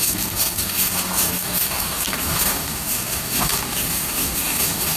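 Large-store background: a steady low hum with faint distant voices. Two sharp clicks come about two seconds in and about three and a half seconds in, the second the louder.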